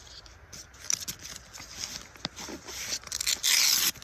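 Fabric rustling and small knocks from a Propper Bail Out Bag being handled, then a short, loud rip near the end as the hook-and-loop flap of an outside pouch is pulled open.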